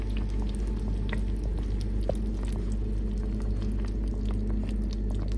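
Braised chicken simmering in its sauce in a stainless steel pot: small irregular pops and crackles of bubbling liquid over a steady low hum, with one sharper click about two seconds in.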